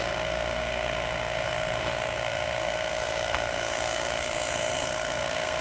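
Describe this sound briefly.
Steady electrical hum made of several fixed tones.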